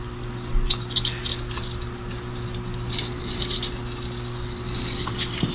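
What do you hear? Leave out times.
Light scratching and scattered small clicks of fingers and needle-nose pliers working at the opened metal electrode assembly of a 6L6G beam pentode tube, over a steady low hum.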